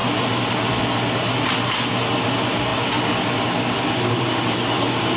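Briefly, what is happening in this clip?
1950s metal shaper's electric motor and drive running steadily just after start-up, with no cutting strokes, while its pump circulates oil to the ways after the machine has sat idle for a week.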